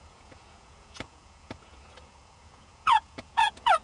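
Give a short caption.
Four loud, short turkey yelps, each falling in pitch.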